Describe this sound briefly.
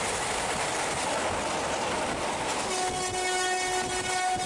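Passenger train running at speed, heard from an open coach window, with steady rushing wheel noise as a goods train passes on the next track.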